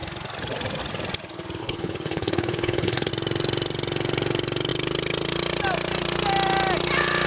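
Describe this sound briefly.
Mini trike's small engine running while riding.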